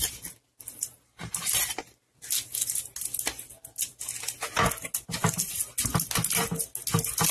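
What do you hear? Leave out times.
Plastic housing of a steam iron being pried and worked loose from its metal soleplate: scattered clicks and knocks of plastic.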